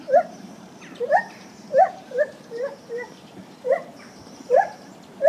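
Lar gibbon (white-handed gibbon) calling: a series of short, rising hoots, about one or two a second.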